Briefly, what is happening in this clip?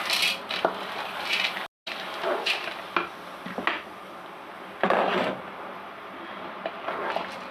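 A spoon scraping and knocking against a cooking pot while minced chicken is stirred, in short irregular strokes.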